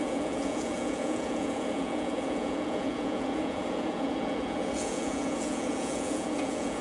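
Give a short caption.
Beefsteak frying in butter in a frying pan, over a loud, steady hum.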